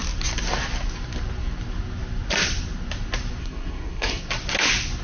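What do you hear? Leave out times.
Plastic packaging crinkling and rustling as a small package is opened by hand.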